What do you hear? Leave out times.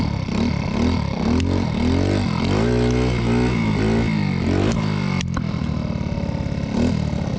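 Small moped engine running under the rider, its pitch rising and falling as the throttle is opened and eased off.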